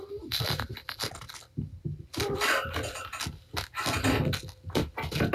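A cat's claws scratching and scraping at a sisal-wrapped cat tree as she rolls and wrestles with it: irregular scratchy scrabbling, loudest near the end.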